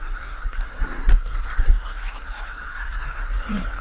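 Seawater sloshing and lapping around a camera bobbing at the surface, muffled as waves wash over it. There are heavy thumps of water against it about a second in and again just before two seconds, and a short wavering squeal near the end.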